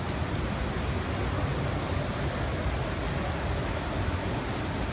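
Splashing from a field of swimmers racing freestyle, their arms and kicking feet churning the water in a steady, even wash of noise.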